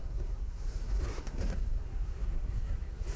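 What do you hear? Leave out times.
Handling noise as a portable charcoal grill is lifted out of its fabric carry bag.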